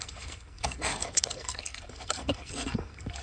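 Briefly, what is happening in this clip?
A dog eating from a plastic plate: faint, irregular chewing and crunching with scattered short clicks, no steady rhythm.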